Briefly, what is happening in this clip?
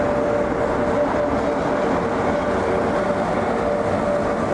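Locomotive-hauled train passing close along a station track, with a steady rumble of wheels on rails and two steady high tones held throughout.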